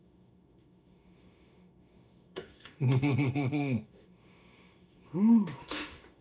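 A man's wordless vocal sounds: a hummed sound about two and a half seconds in and a short rising-and-falling one near the end. Right after the second comes a sharp clink of a metal fork against the plate and tile counter.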